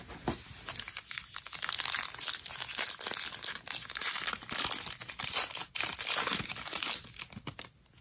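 Foil wrapper of a Panini Chronicles football card pack being torn open and crinkled by hand: a dense run of crackling and tearing, loudest in the middle and fading out near the end.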